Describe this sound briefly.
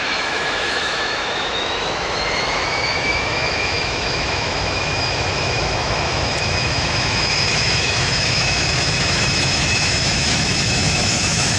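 Boeing C-32A (757-200) jet's twin turbofans spooling up to takeoff power.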